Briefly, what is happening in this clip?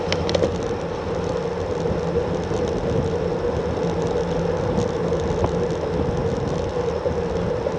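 Wind rushing over the action camera's microphone, with the tyre noise of road bikes riding in a group at about 35 km/h and a steady hum underneath. The noise swells a few times as cars go by.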